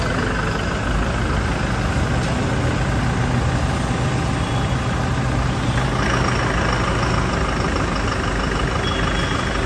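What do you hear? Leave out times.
Toyota Innova Crysta 2.4's four-cylinder turbo-diesel engine idling steadily.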